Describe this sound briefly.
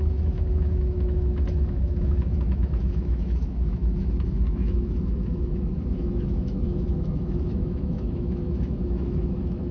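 Jet airliner rolling out on the runway after landing.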